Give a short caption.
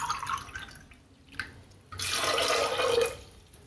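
Water poured from a cup into a pressure cooker of soaked chickpeas.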